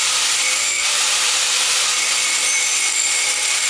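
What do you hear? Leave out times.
Angle grinder with an abrasive disc grinding the steel face of an old axe head, a loud steady grinding hiss with sparks flying off the metal.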